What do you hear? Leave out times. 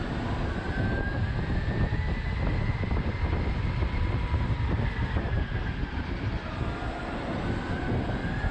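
Go-kart at racing speed on a concrete track, heard from the driver's seat. The motor's whine rises and falls with the throttle through the corners, over a steady rumble of tyres and chassis.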